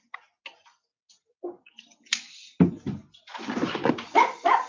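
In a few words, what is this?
airbrush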